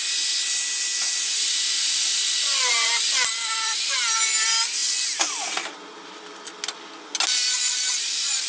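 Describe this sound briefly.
Bosch angle grinder with a cut-off disc cutting sheet metal, a loud hissing scream whose pitch wavers as the disc bites.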